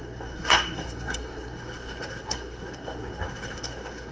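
A plastic granulated-onion shaker's flip-top cap clicks open once, sharply, about a second in. It is followed by faint scattered ticks as the shaker is shaken.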